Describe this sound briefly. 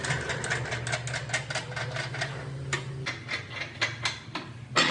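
Metal clanking as the steel clamp of a tire-patch press is handled: a quick run of small metallic clicks and rattles.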